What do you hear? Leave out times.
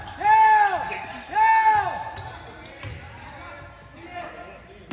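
Basketball game on a hardwood gym court: the ball bouncing and players' voices.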